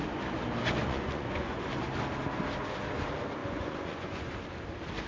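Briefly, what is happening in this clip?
Steady low mechanical hum of machinery running.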